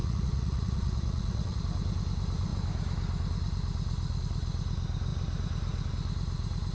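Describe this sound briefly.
Yamaha V Star 1300's V-twin engine running steadily while riding, with wind noise on the microphone.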